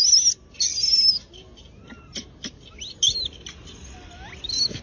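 Young rhesus macaque screaming: a shrill, wavering scream in the first half second and again briefly about a second in. After that come scattered faint chirps and clicks, and a short rising call near the end.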